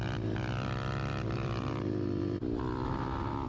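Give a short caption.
Pit bike engines running while under way, their pitch rising and falling with the throttle.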